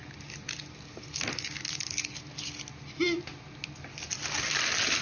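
Crinkling and rustling of plastic candy packaging, in scattered crackles that grow denser and louder near the end.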